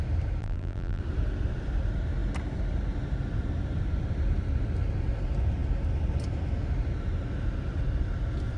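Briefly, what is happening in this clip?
Steady low rumble of a car's engine and tyres on the road, heard from inside the moving car's cabin.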